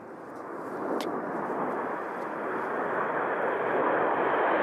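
Formation of BAE Hawk T1 jets flying in, their jet noise growing steadily louder as they approach. There is a single sharp click about a second in.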